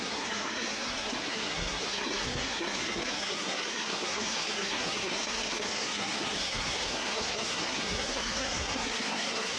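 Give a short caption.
Fast-flowing creek water rushing steadily over and between rocks, the creek running high after recent rain.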